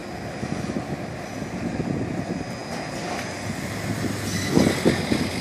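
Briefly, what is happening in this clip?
Diesel locomotive of a passenger train running as it pulls away, with wind on the microphone.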